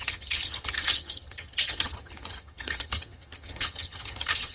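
Foil wrapper of a Pokémon trading-card booster pack crinkling and being torn open, a run of irregular sharp crackles.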